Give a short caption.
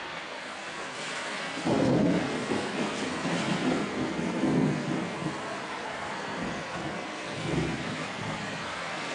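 Heavy rain pouring on streets and pavement in a steady hiss.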